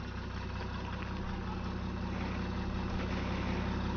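Toyota Land Cruiser 80-series engine running at low revs as it crawls over a rock obstacle. It grows steadily louder from about a second in as it takes more throttle.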